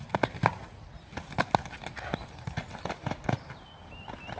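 Horse cantering on a sand arena: hoofbeats in quick groups of three, thinning out after about three and a half seconds.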